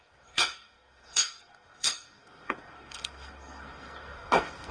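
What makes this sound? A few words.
hammer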